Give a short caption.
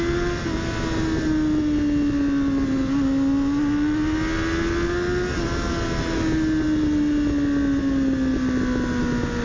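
Suzuki Bandit 600's inline-four engine and exhaust, heard from the rider's seat over wind rumble, revving up and down with the throttle.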